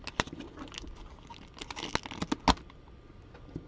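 Trading cards being handled and flipped through: short paper rustles and light sharp clicks at irregular moments, the sharpest just before three seconds in.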